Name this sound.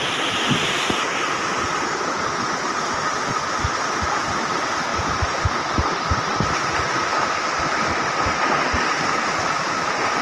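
stream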